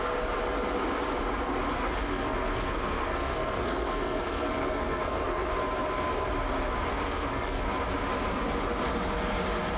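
Oslo tram running on its rails: a steady rumble of wheels on track, with several steady whining tones over it.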